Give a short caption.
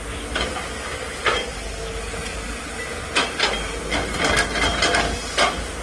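Volvo EC210D crawler excavator's diesel engine running steadily while the bucket digs in wet earth.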